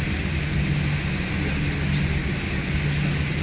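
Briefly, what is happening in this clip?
Steady low drone inside a Boeing 787-8 airliner's cabin as it taxis, the jet engines running at taxi power.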